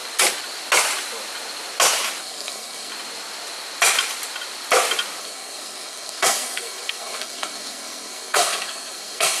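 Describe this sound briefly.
Wood being chopped with a blade.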